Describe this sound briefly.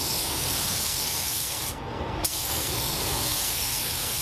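Compressed-air paint spray gun spraying clear coat.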